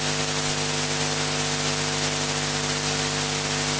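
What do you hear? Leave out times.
Steady electrical hum of several tones under an even hiss, unchanging, with no other sound: mains hum and static in the recording chain.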